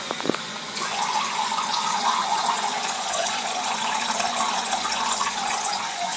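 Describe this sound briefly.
A cat urinating into a toilet bowl.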